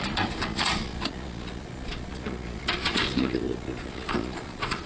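Scattered small metallic clicks and taps as stainless bolts, nuts and a hand driver are worked against a door's backing plate and sheet-metal skin. The loudest click comes right at the start, another about a second in, and a quick run of lighter clicks around three seconds in.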